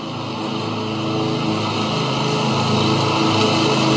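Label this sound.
lawn mower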